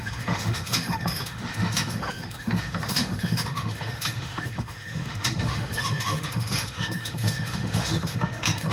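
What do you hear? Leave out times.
Team of Percheron draft horses pulling a wagon at a walk: hooves clopping on the grass-and-dirt track, harness and trace chains clinking, and the wagon rumbling along behind.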